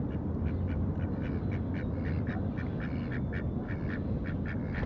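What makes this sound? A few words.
duck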